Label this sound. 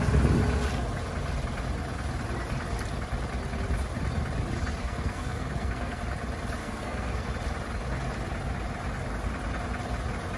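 truck engine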